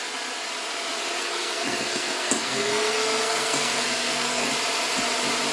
Sound effects > Objects / House appliances
TOOLPowr-Samsung Galaxy Smartphone, CU Skill Saw, Start, Run, Stop Nicholas Judy TDC
A skill saw starting, running and stopping.
Phone-recording, run, skill-saw, start, stop